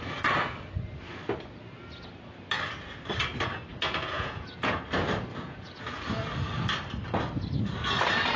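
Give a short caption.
Irregular clanks, knocks and clicks of metal tools and parts being handled and set down.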